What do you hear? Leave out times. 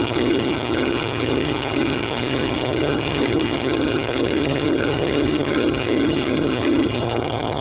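Bicycle in motion on a path, heard through a bike-mounted microphone: a steady rumble of tyre and wind noise.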